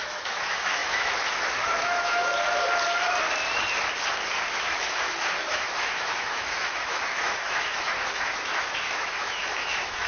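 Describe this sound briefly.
Audience applauding.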